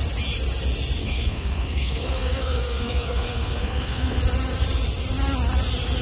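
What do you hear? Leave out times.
Steady high-pitched insect chorus.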